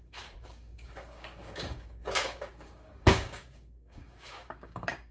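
A ceramic baking dish and a glass bowl being moved and set down on a stone countertop: a handful of separate clinks and knocks, the loudest about three and a half seconds in.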